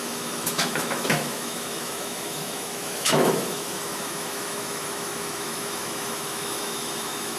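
Stainless-steel lid of a Master Forge gas grill being lifted open: a few light knocks about half a second in, then one short, loud metallic clunk about three seconds in, over a faint steady hum.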